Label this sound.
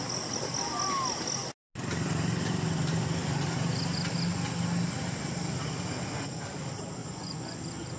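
insect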